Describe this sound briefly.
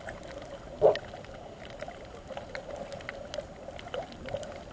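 Water splashing and knocking around a snorkeler's camera at the surface, with many sharp clicks and short bursts.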